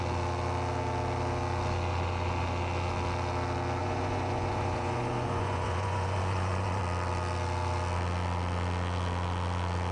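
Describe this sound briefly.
Paramotor engine and propeller on the pilot's back running close to the microphone.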